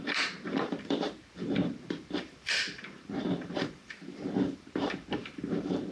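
Irregular small clicks and rustling as hands handle stranded hook-up wire and a small plastic USB power module, working the wire ends into its terminal block.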